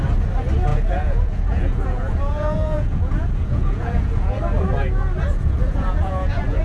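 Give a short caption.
Steady low rumble of a moving passenger train heard from inside the carriage, with passengers' voices chatting over it.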